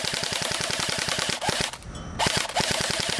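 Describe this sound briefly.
Airsoft gun firing on full auto in long, rapid strings of shots.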